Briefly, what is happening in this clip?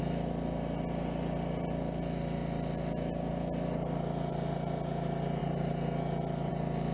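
Barreto stump grinder's gasoline engine running steadily at a constant speed as the machine travels across the grass on its tracks.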